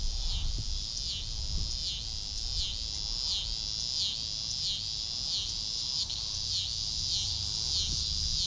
River Rd. near Linn Grove, IN, USA - Cicadas on the Wabash River, River Rd. near Linn Grove, IN, 46740, USA
Cicadas on the Wabash River, River Rd. near Linn Grove, IN. Recorded at an Arts in the Parks Soundscape workshop at Ouabache State Park, Bluffton, IN. Sponsored by the Indiana Arts Commission and the Indiana Department of Natural Resources.